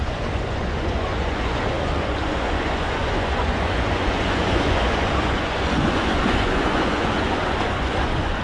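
Sea waves washing onto a sandy beach: a steady surf hiss that swells a little about two-thirds of the way through.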